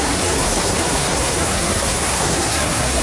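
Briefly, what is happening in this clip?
Water rushing and churning as it pours out under a partly opened steel sluice gate of a river barrage, a loud, steady wash of noise.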